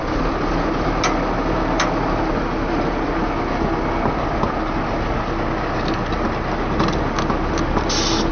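Tatra 8x8 trial truck's diesel engine running steadily under load as the truck crawls up a steep dirt slope. Two sharp knocks come about one and one and a half seconds in, and a brief hiss about seven and a half seconds in.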